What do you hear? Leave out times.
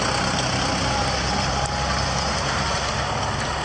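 New Holland TS110 tractor's diesel engine running steadily as the tractor drives across snow.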